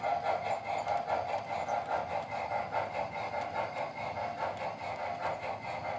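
O scale model train rolling past on the layout track, a steady rapid rhythmic clatter of wheels and running gear.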